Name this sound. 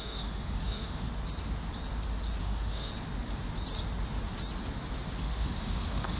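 bulbul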